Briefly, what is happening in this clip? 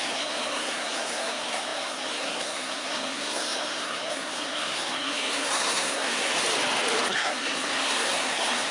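Steady outdoor background hiss with no clear pitched sound.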